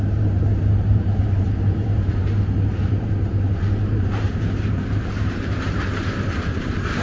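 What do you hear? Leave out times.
Steady low hum of supermarket refrigerated display cases, over the faint background noise of the shop.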